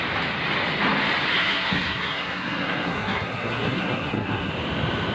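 Cyclone-force wind with driving rain: a loud, steady rushing noise.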